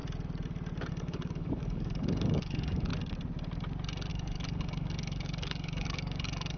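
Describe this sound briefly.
Yamaha Mio scooter's single-cylinder four-stroke engine running steadily at low riding speed.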